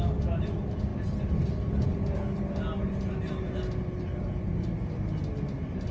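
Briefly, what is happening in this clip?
Interior of a Class 170 Turbostar diesel multiple unit: a steady low running rumble with a whine that falls in pitch as the train slows into a station.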